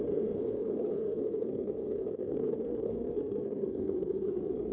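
A steady, noisy low drone with a faint thin whine above it, cutting off suddenly at the end.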